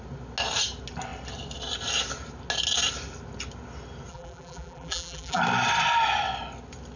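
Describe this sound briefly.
Metal spoon clinking and scraping against a bowl as the last of a bowl of jjamppong-bap is scooped up and eaten, with scattered sharp clicks and three louder, longer eating noises.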